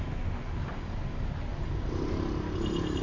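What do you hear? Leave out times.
Low, steady rumble of a car's engine and tyres during a slow drive.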